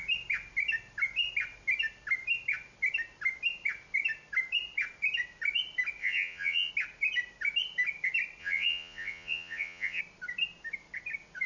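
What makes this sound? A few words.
songbird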